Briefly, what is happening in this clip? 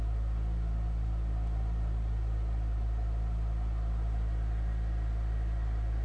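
Steady deep organ drone with several held tones above it, blended with a low rumble from a field recording.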